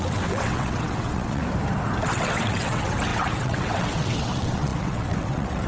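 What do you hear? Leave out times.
Lakeside ambience.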